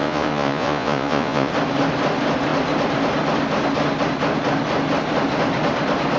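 Several automatic wire nail making machines running at once, a loud, steady, dense metallic clatter of rapid stamping strokes.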